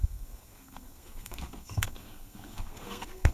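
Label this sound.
camera handling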